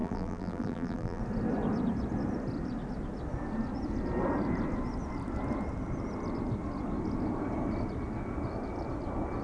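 Boeing 767-300ER jet airliner's twin turbofan engines heard from below as it passes overhead in a banking turn. The engines make a steady, broad rumble with a faint thin whine on top that rises slightly in pitch about seven seconds in.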